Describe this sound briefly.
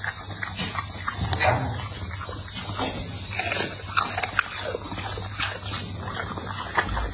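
A pit bull-type dog chewing food and smacking its lips and tongue, a run of short, irregular wet clicks and smacks.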